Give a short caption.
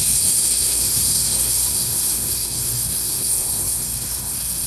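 Lithium-ion battery cells venting in a hot toaster oven.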